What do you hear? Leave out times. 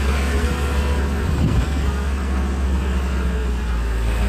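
A vehicle's engine running steadily at low speed while moving slowly over rough farm ground: a low, even hum with a couple of short knocks.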